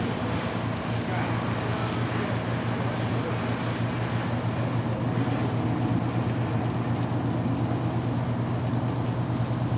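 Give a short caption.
Steady rushing hiss of water from a fire hose, over the constant drone of a diesel truck engine running.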